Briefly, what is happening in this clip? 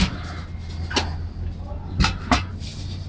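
Hands fitting a plastic dust-extraction port into a pipe and handling the pipe.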